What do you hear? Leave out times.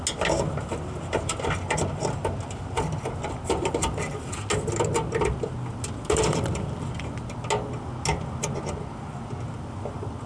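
Flathead screwdriver prying spade-connector wire leads off an air conditioner capacitor's terminals: scattered small metallic clicks and scrapes.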